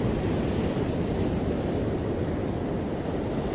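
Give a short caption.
Ocean surf breaking over rocks and washing up a sandy beach: a steady low rush of waves.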